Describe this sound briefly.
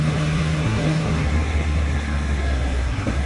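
Triumph Street Triple's inline three-cylinder engine heard from the rider's seat, running at moderate revs.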